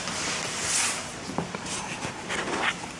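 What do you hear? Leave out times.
Soft rustling with scattered small clicks and taps: camera handling noise as the camera is moved in close.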